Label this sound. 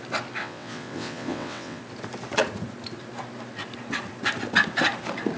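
dog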